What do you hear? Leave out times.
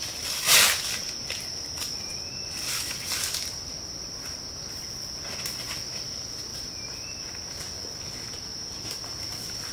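Insects droning steadily at a high pitch, over footsteps and rustling leaves as someone climbs a slippery slope through undergrowth.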